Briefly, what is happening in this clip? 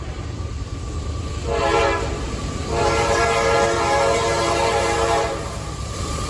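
Diesel locomotive horn on an approaching CSX freight train, sounding two sequences of long and short blasts in the pattern used for grade crossings, over a low engine rumble that grows steadily louder.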